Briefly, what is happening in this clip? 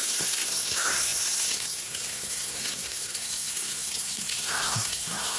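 Steady hiss of rushing water.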